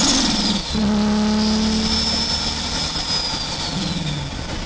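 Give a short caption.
Turbocharged Saab B205 four-cylinder engine, heard from inside the engine bay.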